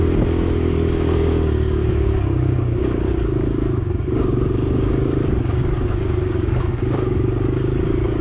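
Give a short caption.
Kawasaki KLX140R L dirt bike's single-cylinder four-stroke engine running while being ridden.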